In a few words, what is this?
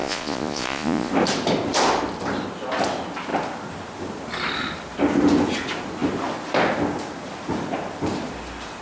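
cricket bat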